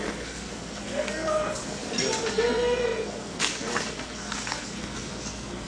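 Indistinct voices talking over a steady low hum, with a few sharp knocks and clicks, the loudest a little past the middle.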